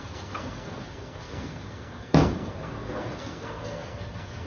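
Bowling ball landing on the lane at release: a single heavy thud a little over two seconds in, over the steady low rumble of a bowling alley.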